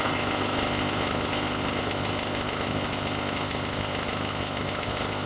Sound effects > Vehicles
bluehdi idle2
2022 Peugeot 1.5 BlueHDI diesel engine idling (cold). Recorded near the right wheel arch. Recorded with my phone using Dolby On